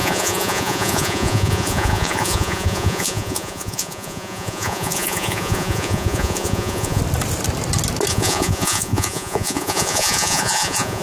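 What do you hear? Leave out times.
Hot water from boiled acorns poured out of a metal camping pot into another metal pot, draining them as one step in leaching the acorns.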